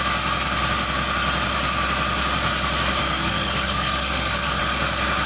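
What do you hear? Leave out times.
An engine running steadily at idle, a constant unchanging hum.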